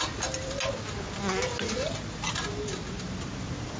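A few sharp metallic clinks from the steel teapot and metal tea tray, with a faint wavering buzz between them.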